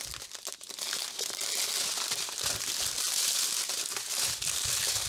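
Small plastic bags of diamond-painting drills crinkling and crackling as they are handled and shuffled, a busy run of crisp rustles without pause.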